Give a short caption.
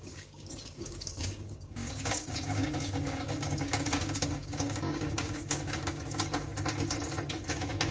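Scrubbing and water splashing on a wet tiled kitchen countertop, a dense scratchy wash over a steady low hum.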